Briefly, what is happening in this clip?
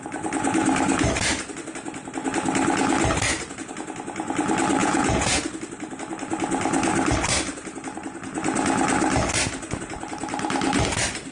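Homemade air-cooled inverted hit-and-miss engine running.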